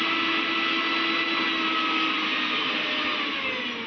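Maharaja 1000-watt mixer grinder's copper-wound motor running at its top (third) speed with a steady whine. Near the end its pitch falls as it slows down.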